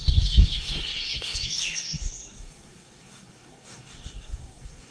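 A songbird singing a quick run of high chirps and trills with rising notes, lasting about two and a half seconds, over low irregular thumps on the microphone; then only faint outdoor ambience.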